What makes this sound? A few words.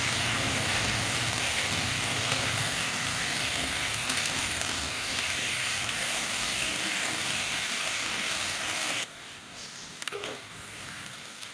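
frying food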